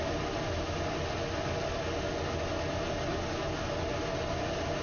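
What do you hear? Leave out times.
Steady machine drone: a constant low hum with a higher steady whine over a noisy rush, unchanging and unbroken.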